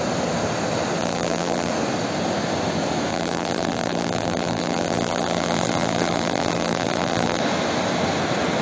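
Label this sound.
river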